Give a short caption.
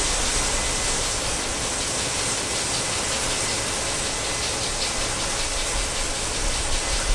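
Case IH Magnum tractor's diesel engine running steadily under load as its Kinze grain cart auger unloads shelled corn into a semi's grain trailer, with a loud, steady hiss of grain pouring over a low rumble.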